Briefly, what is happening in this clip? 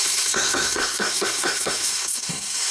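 Bulldog air-powered power hammer pounding a hot half-inch square steel bar in a fast run of blows with a hiss of air.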